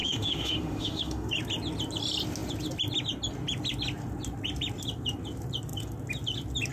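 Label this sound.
duckling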